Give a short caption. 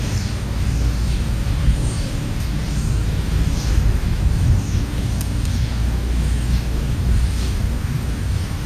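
Outdoor ambience: birds chirping here and there over a steady low rumble.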